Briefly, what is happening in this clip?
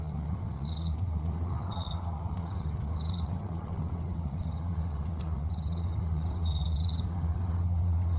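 Crickets trilling steadily in a high, fast-pulsing drone.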